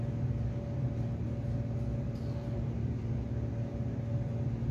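Steady low mechanical hum with a faint whine, unchanging throughout, like a room's air-conditioning unit running. A few faint soft ticks of hands handling the paper mask and sticker.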